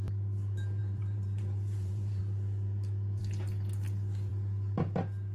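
Water trickling in a thin stream into a glass bowl of gram-flour batter mix, then two sharp knocks on the glass bowl near the end, over a steady low hum.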